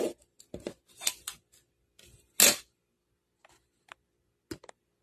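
Drafting tools handled on a paper sheet: a clear plastic set square and a wooden straightedge sliding and tapping against each other, giving a run of short scrapes and clicks, the loudest about two seconds in.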